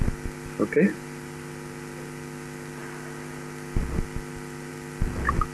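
Steady electrical mains hum from the lecture-hall recording or amplification system, with a few soft low knocks now and then.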